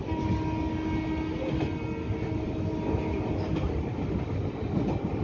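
Passenger train running, heard from aboard: a steady, loud rumble of wheels on the track. A held tone sounds over it from just after the start until almost three and a half seconds in.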